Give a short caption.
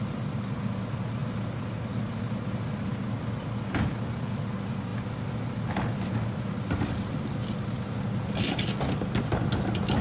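Mack LR garbage truck's diesel engine pulling up with its pitch rising and falling.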